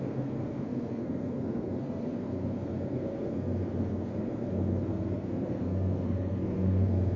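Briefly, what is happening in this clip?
Wind from a dust devil buffeting the microphone: a steady low rumble.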